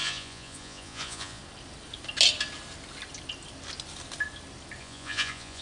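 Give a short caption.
Crisp fried pork-fat chicharon being scooped from hot oil with wire-mesh strainers: the pieces rattle and scrape against the metal mesh in several short clatters, over a faint steady sizzle and drip of the frying oil.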